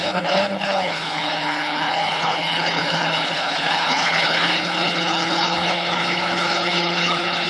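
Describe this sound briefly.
Off-road 4x4's engine revving high and held under load as it climbs a steep muddy slope.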